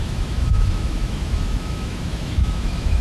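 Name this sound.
outdoor ambience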